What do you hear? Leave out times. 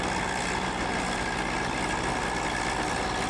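Heavy engines of vintage earthmoving machinery running steadily at idle.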